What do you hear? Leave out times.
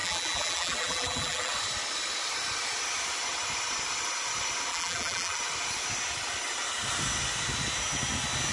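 Makita RT0700 compact trimmer's brushed motor (armature and field) in a test run after repair: a sharp click.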